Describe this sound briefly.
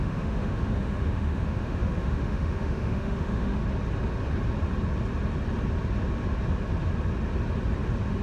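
Steady drone of a 1961 Cessna 182's six-cylinder engine and propeller, with airflow noise, heard from inside the cabin while lined up on approach to a runway.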